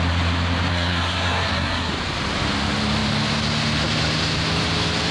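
Steady rushing road-traffic noise with a low droning hum whose pitch shifts about two seconds in.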